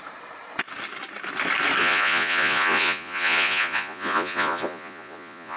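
Stovetop cooking sounds: a sharp click about a second in, then a few seconds of crackling, splashing noise with small clinks, easing off near the end.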